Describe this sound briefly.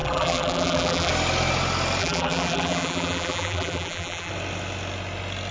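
Fiat 480 tractor's three-cylinder diesel engine running under load while its front blade pushes soil.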